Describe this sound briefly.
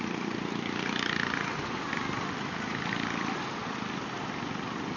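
The small engine of an outrigger fishing boat running as it pushes through surf, over a steady wash of breaking waves and wind, with a few louder swells of surf.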